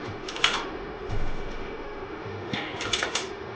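A few scattered computer keyboard keystrokes: a single click early on and a short cluster about two and a half seconds in, over a faint steady hum.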